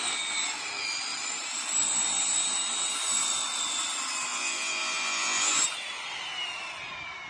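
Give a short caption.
Circular saw cutting through wooden pallet boards, a loud high whine that dips in pitch as the blade bites into the wood.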